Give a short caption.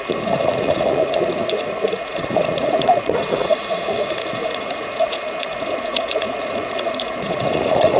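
Underwater sound heard through a diver's camera housing.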